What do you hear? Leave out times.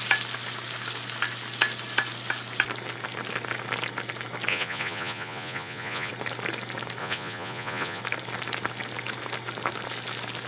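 Milk-and-cream sauce sizzling and simmering in a metal frying pan, with scattered clicks and a quick run of scraping clicks as a utensil stirs it against the pan.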